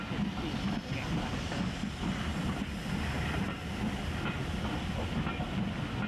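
Steam-hauled passenger train pulling out: carriage wheels rumble and click over the rail joints as the coaches roll past, with steam hissing from the locomotive.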